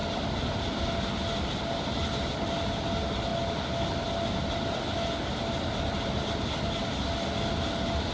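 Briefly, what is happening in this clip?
Inside a Class 319 electric multiple unit running at sustained high speed: continuous wheel-and-rail running noise with a steady whine.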